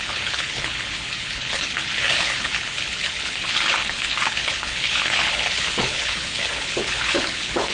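Ground beef and onion sizzling in a frying pan as taco seasoning is stirred through it with a wooden spoon; a steady hiss with a few short knocks and scrapes of the spoon against the pan, more of them near the end.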